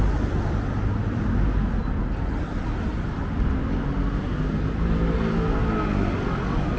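City street ambience: a steady rumble and hum of passing car traffic, with a pitched engine-like hum swelling briefly around the middle.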